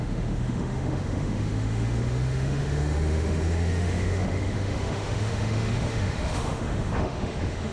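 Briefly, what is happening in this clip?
An engine running steadily.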